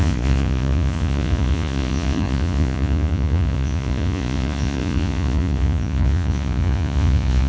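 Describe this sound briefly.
BNSF double-stack intermodal train's loaded well cars rolling past close by: a steady low rumble of steel wheels on rail.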